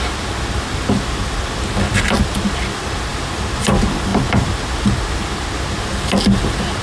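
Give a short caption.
Kitchen knife cutting down onto a plastic cutting board on a metal table: about a dozen sharp, irregular knocks, some in quick pairs, over a steady background hiss.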